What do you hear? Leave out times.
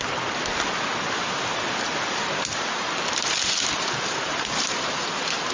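Branches and leaves rustling and twigs snapping as thick brush is pushed aside by a gloved hand.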